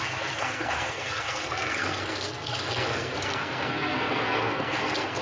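Water poured from a plastic bucket into a shallow plastic crate, splashing steadily into the water already in it.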